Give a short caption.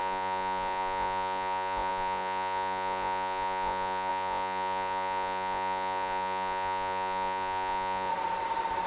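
A single steady high tone, beep-like and held without a break, over a hiss and low hum. It starts and stops abruptly.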